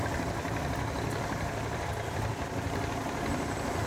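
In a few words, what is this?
boat engine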